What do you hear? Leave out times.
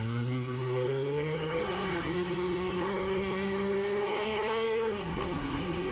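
Onboard sound of a motorcycle engine, its note rising under acceleration and falling as it slows for bends.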